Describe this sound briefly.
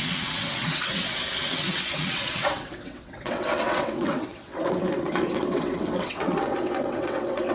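Water from a newly installed Kohler Carafe kitchen faucet running into a stainless steel sink in its first test.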